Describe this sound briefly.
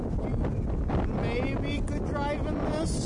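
Strong wind gusting up to about 50 mph, buffeting the phone's microphone as a loud, steady low rumble.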